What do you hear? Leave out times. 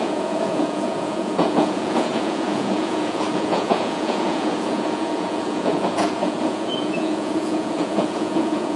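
Interior running sound of a Nishitetsu 313 series car above its cardan-drive motor bogie: a steady motor and gear hum.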